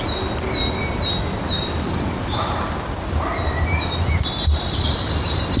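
Songbirds singing faintly: a run of short high notes repeated about three times a second, then other brief scattered chirps. A single soft low thump comes about two-thirds of the way through.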